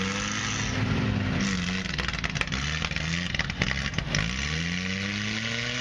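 Lifted Toyota pickup's engine revving in repeated surges, its pitch climbing each time, as the truck pushes through deep mud, with scattered sharp clicks.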